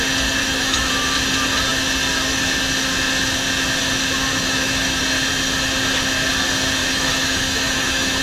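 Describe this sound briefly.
Electric air blower feeding a backyard forge through a flexible hose, running steadily: an even whir with a constant low hum.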